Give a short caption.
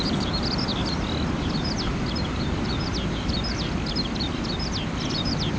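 Many small birds chirping in quick short calls over a steady low rumble of outdoor noise.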